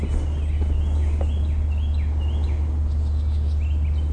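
A songbird singing a run of short repeated notes, about three a second, then a few more near the end, over a steady low background rumble.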